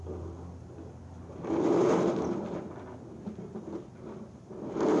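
Small plastic wheels of a ride-on swivel car rolling over rough pebbled concrete, a grinding rolling noise. It comes briefly about two seconds in, then louder and steadier from about five seconds in.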